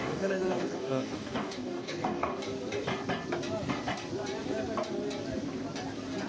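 Batter-coated hilsa fish pieces sizzling as they fry in oil on a large pan, with many short metal clicks and scrapes of a spoon or spatula against the pan and oil bowl.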